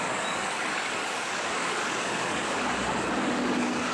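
Street traffic with red double-decker buses driving past: a steady noise of bus engines and traffic.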